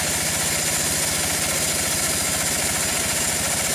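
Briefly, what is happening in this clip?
Large band sawmill running steadily, its blade sawing lengthwise through a big log.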